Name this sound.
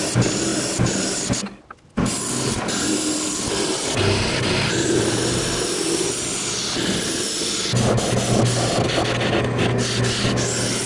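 wood lathe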